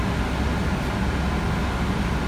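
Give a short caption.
Mercedes-Benz O405G articulated bus's diesel engine running, heard from inside the passenger cabin as a steady low drone with road and cabin rumble.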